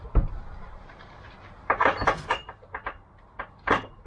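Ratchet tie-down straps being fastened to E-track in a cargo van: a series of sharp metal clacks and rattles from the buckles and track fittings as a pallet is secured.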